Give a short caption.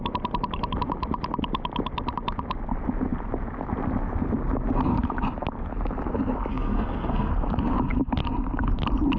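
Muffled underwater rumble and sloshing of canal water heard through a camera held below the surface.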